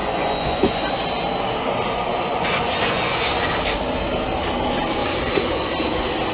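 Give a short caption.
Vacuum cleaner running steadily with a high motor whine as its hose and crevice nozzle suck up debris from the floor.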